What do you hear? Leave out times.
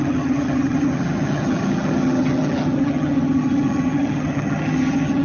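John Deere 7750i self-propelled forage harvester chopping maize, with a John Deere tractor pulling a silage wagon running alongside: a loud, steady machine drone made of several tones.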